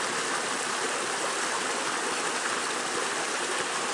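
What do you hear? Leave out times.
Shallow creek water flowing and rippling over stones, a steady rushing sound.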